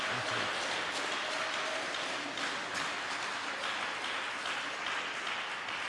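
Congregation applauding, steady clapping from many hands that begins to die away near the end.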